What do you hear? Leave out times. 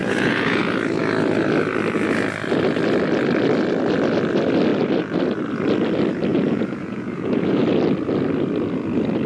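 Airbus A319 jet engines running steadily as the airliner taxis away on the runway.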